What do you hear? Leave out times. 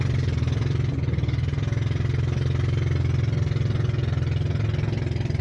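Direct-drive petrol engine of a small outrigger racing boat running steadily and loud while the boat is under way, a constant low drone with no change in speed.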